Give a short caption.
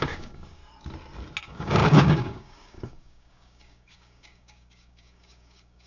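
Paintbrush strokes scrubbing enamel paint onto a cast-iron lathe tailstock casting.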